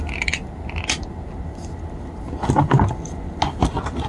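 Small plastic clicks and taps from action figures being handled: a sharp click about a second in, a cluster of clicks near three seconds, and two more near the end.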